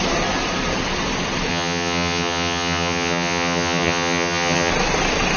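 Diesel engine of a coach bus running steadily as the bus moves off slowly.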